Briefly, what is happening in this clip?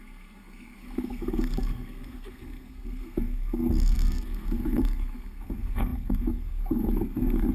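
Sailing yacht under way in a stiff breeze: wind buffeting the microphone over water rushing past the hull, with a few sharp thumps.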